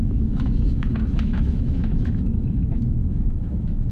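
Steady low rumble of a train in motion, with scattered short clicks and rattles.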